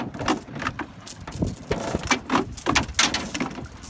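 Anchor rope and chain hauled in by hand over a small boat's side: irregular knocks, rubs and splashes of water against the hull.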